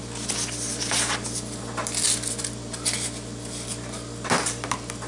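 Paper wrapper being peeled off a can of refrigerated crescent roll dough with a few soft rustles and clicks, then one sharp pop about four and a half seconds in as the cardboard tube bursts open.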